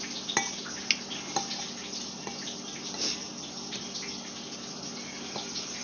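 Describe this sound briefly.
Metal fork clinking and scraping against a glass bowl several times.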